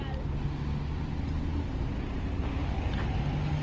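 Cars driving slowly past at close range, a steady low engine hum and road rumble, with brief faint voices.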